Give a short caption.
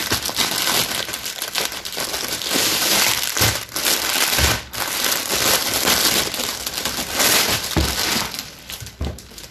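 Plastic packaging crinkling and rustling as hands open a courier mailer bag and pull out a garment in a clear plastic sleeve.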